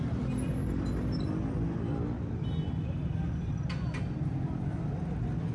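Busy street traffic with a steady engine rumble and background voices, and a couple of sharp clicks about three and a half seconds in.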